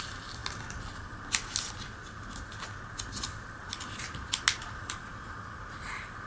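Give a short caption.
A sheet of origami paper being folded and creased by hand, giving scattered crisp crackles and small clicks as the paper rustles and the folds are pressed flat, over a faint steady background hum.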